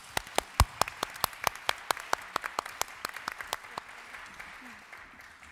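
Audience applauding, with sharp single claps close to the microphone standing out over the crowd's clapping, thinning out and fading near the end.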